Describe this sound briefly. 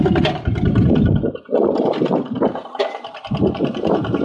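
Single-cylinder Kubota ZT155 diesel engine of a walking tractor running steadily under load as it pulls a plough and cage wheels through flooded paddy mud.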